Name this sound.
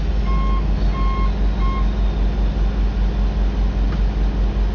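bulldozer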